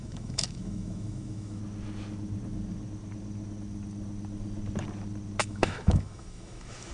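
Electric trolling motor humming steadily, cutting off about five and a half seconds in. A few sharp clicks and two dull low knocks follow near the end.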